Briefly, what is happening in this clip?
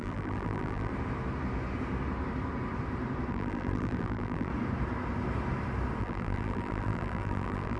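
Steady road and engine noise inside a moving car's cabin.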